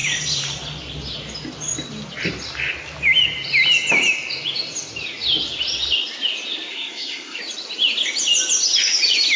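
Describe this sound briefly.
Birds chirping repeatedly in the background.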